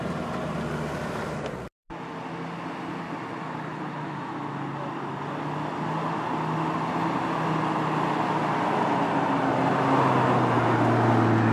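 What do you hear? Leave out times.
Off-road 4x4 engines running under load as the vehicles crawl a forest trail.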